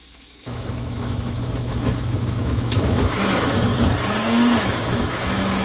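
Countertop blender switched on about half a second in and running, puréeing raw tomatoes, garlic and water into a sauce. Its motor hum dips and wavers in pitch midway, then settles steady.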